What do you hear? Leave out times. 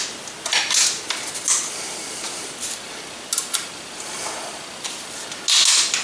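Sharp metal clicks and light knocks of a Desert Eagle 1911 pistol's steel slide being worked onto the frame and lined up for the slide stop pin.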